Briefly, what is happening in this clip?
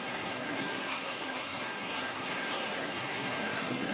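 Intermodal freight train cars rolling past close by: a dense rumble and clatter of steel wheels on the rails.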